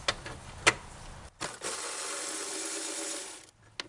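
Milwaukee M12 cordless ratchet motor running for nearly two seconds, spinning a 10 mm timing-cover bolt loose, then stopping abruptly. It follows a few sharp clicks of metal on metal.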